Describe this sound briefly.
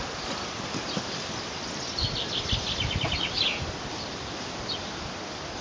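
Small birds chirping and twittering on and off.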